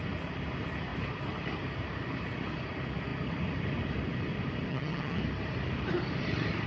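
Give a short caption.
Steady rumble and rush of a motorbike being ridden: the engine running under road and wind noise on the microphone.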